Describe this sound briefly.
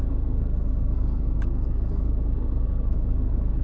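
Car engine and road rumble heard from inside the cabin.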